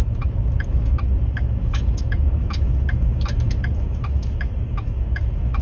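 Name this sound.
turn signal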